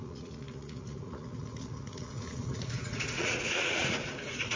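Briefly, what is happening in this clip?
JCB 3DX backhoe loader's diesel engine running steadily under load while the backhoe bucket digs earth, with repeated clattering and knocking of the bucket and arm against soil and stones.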